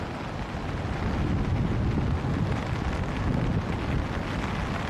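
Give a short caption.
Wind buffeting the microphone over the rush of the flooded River Conwy.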